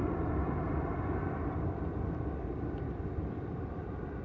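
Twin-engine jet airliner flying away, its engines a steady rumble that fades gradually.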